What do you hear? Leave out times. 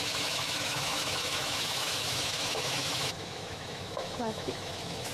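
Water running hard from a kitchen tap.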